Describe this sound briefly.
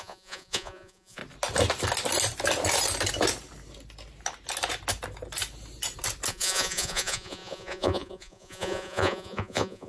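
Irregular clicks, taps and scrapes of a screwdriver and other hand tools working at the plastic housing of a reciprocating saw being taken apart, with tools knocking on a wooden workbench.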